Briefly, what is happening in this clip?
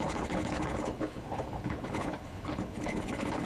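Hobby razor saw cutting through the mounting lugs of a model locomotive body in quick back-and-forth strokes.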